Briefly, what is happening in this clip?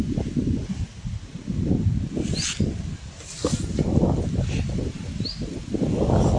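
Wind buffeting the microphone in uneven gusts.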